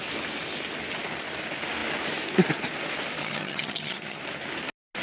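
Steady rain falling on a tent, an even hiss, with a short low vocal sound about two and a half seconds in. The sound cuts out briefly near the end.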